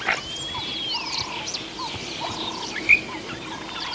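Wild animal calls: a long whistle that rises and falls, several short calls and scattered high chirps, with a sharper chirp about three seconds in, over a faint outdoor background.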